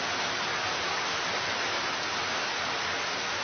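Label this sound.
rain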